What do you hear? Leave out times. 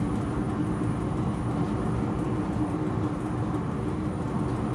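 SLM Re 420 (Re 4/4 II) electric locomotive running along the line, heard from its cab: a steady hum over the even rolling noise of wheels on rail.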